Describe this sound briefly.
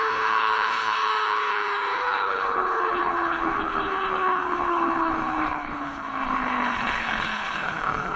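Miniature model Thunderbolt siren with a two-tone 4-5 rotor, supercharged by an air mattress blower, sounding a steady chord as its horn rotates.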